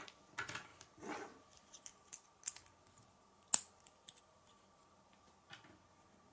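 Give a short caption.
Plastic K'nex pieces handled and snapped together by hand: rustling and light clicking.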